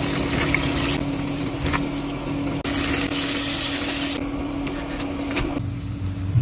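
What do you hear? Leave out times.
Flour-breaded chicken pieces deep-frying in hot oil in a stainless steel pot, a steady crackling sizzle that jumps up and down in level at several cuts. A faint steady hum runs underneath.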